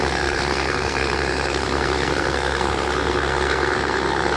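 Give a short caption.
Boat engine running steadily at speed, a constant low hum, under the rushing of the churned wake.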